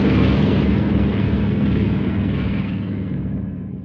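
Propeller airplane engine running steadily, loud at first and slowly fading away toward the end.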